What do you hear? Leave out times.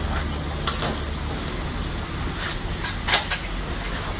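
Scattered sharp clinks and scrapes of a steel spoon against steel platters as rice pulao is spooned into a whole roasted lamb, over a low steady hum.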